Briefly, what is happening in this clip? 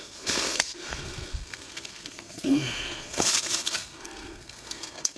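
Rustling and crunching in dry fallen leaves, in several bursts, as someone moves about on the forest floor.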